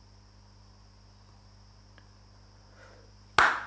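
Steady electrical hum with a faint high whine from the recording setup, then near the end two sharp clicks about a third of a second apart, mouse clicks as the console window is closed.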